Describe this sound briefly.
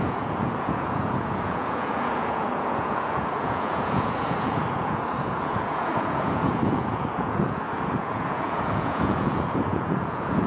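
Boeing 737's jet engines at takeoff power during the takeoff roll, a steady roar that builds slightly as the jet comes on head-on.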